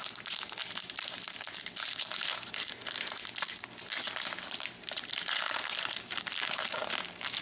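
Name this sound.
card wrapper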